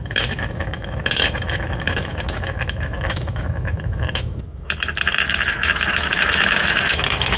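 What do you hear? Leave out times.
Glass marbles rolling and clattering down a wavy-grooved wooden track and tumbling into a plastic toy truck bed. A few separate clicks come first.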